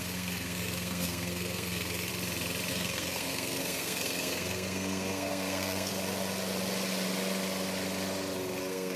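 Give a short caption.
Gas-powered walk-behind rotary lawn mower running steadily while cutting grass, its engine holding one even pitch.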